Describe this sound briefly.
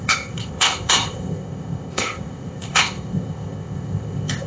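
Knife and fork clinking and scraping on a ceramic plate as food is cut.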